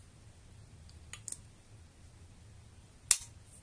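Handling a glass perfume bottle: a couple of faint clicks about one and a half seconds in, then one sharp click with a brief hiss about three seconds in as the metal stag-head cap is fitted back onto the bottle.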